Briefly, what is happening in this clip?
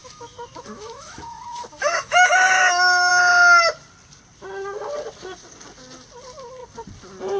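Backyard chicken flock clucking softly while foraging.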